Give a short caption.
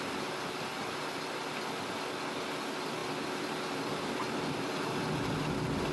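Steady motor-vehicle engine and road-traffic noise with a constant hum.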